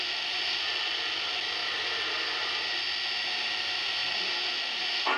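Simulated steam hiss from the onboard sound system of a Lionel Vision 2-10-10-2 O gauge model steam locomotive standing still, steady and even. Near the end, the locomotive's chime steam whistle starts sounding several notes at once.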